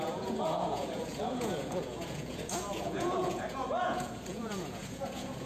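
Several people talking and calling out over one another, with a few sharp hollow knocks of a sepak takraw ball being kicked.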